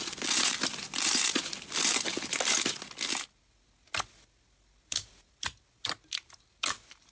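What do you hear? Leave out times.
Hands stretching, squeezing and pressing slime.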